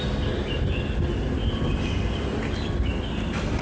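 Steady outdoor street background noise with light thumps from walking and a few faint high chirps.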